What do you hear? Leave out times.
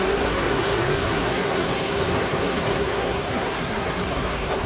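Car engine idling: a steady low hum under a constant hiss.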